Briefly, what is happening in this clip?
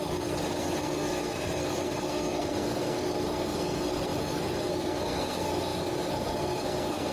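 CNC router running: a steady machine hum with several steady tones, and a few short gliding tones over it.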